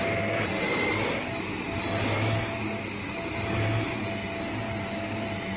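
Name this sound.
vacuum cleaner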